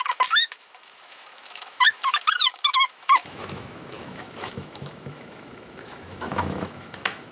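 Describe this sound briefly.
Scope mounting rings squeaking and scraping against the airsoft rifle's top rail as the scope is slid back along it, with scattered small clicks.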